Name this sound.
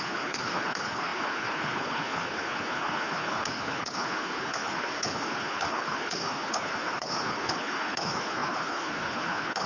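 hammer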